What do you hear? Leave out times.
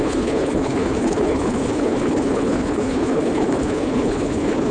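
Hard plastic wheels of a Bobby-Car ride-on toy rolling fast downhill over asphalt: a loud, steady rumbling drone.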